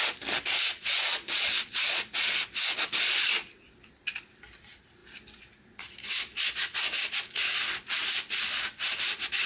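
Folded sheet of 150-grit sandpaper rubbed by hand over a wooden salad bowl in quick back-and-forth strokes, a scratchy rasp at about three strokes a second, taking off the old varnish. The strokes stop for about two seconds midway, then resume.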